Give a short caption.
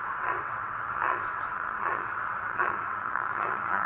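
HO scale model steam locomotive moving slowly.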